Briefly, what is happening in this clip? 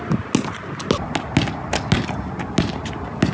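A basketball bouncing repeatedly on a hard court surface.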